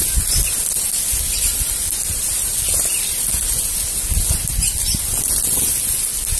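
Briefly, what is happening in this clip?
A flock of red-cowled cardinals feeding on the ground, with wings fluttering now and then as birds fly in and land, and a few short, faint chirps over a low, uneven rumble.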